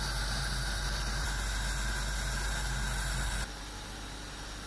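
Steady hiss from a gas stovetop with a pan of asparagus on the flame; about three and a half seconds in it cuts off to a much fainter hiss.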